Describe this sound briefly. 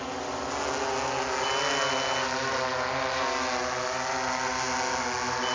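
DJI Matrice 200-series quadcopter's propellers and motors humming as it comes in to land.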